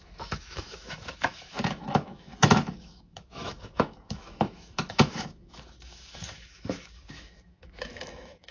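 Folded cardstock card bases being handled and slid about on a paper craft mat: rustling and scraping of card with scattered light taps, the sharpest knocks about two and a half seconds in and again about five seconds in.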